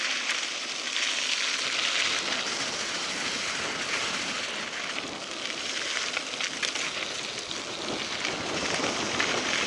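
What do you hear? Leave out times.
Mountain bike tyres rolling over a gravel dirt road, a steady gritty hiss that rises and falls a little with the surface.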